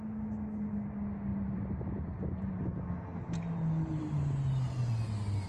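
Hybrid city bus approaching and driving past: a steady drive noise with a low hum that slowly falls in pitch, and a faint higher whine that also falls over the last few seconds as the bus comes alongside.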